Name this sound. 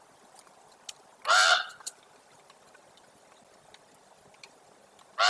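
raven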